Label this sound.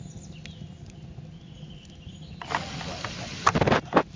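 frying food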